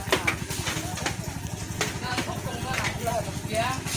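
Bare feet splashing and squelching in shallow muddy water, a string of irregular short splashes.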